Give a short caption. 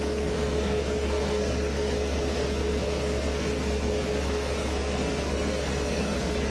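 Airbus A380's four turbofan engines running at taxi power as the airliner rolls slowly past: a steady, loud jet rush with a whining tone that shifts in pitch.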